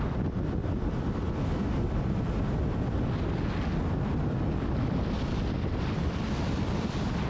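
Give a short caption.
Steady rush of wind over a helmet-mounted camera's microphone on a motorcycle at road speed, with a few brief swells of higher hiss.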